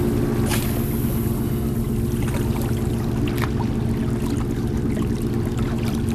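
Steady low drone of a boat engine running out on the water, holding one pitch throughout. A sharp tick comes about half a second in, with a few fainter ticks later.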